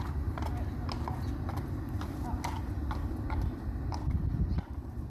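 Horse's hooves clip-clopping on a hard yard, several sharp strikes a second, over a low rumble on the microphone that gets louder for a moment about four seconds in.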